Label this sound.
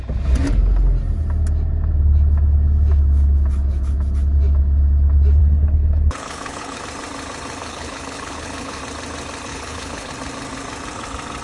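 car engine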